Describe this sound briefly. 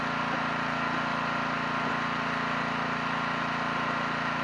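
The engine driving a 37-ton hydraulic log splitter runs steadily, its note changing several times as the ram comes under load pushing ash rounds through the six-way wedge. A couple of sharp cracks come from the wood splitting.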